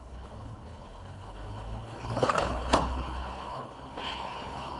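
Bags and tools being shifted about in a car boot: rustling and scraping, with two sharp knocks about two and a half and three seconds in, over a low steady rumble.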